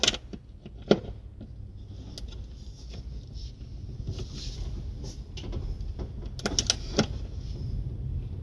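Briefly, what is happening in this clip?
A hand tool working the bolts that hold a throttle cable to the firewall: irregular sharp metallic clicks and knocks.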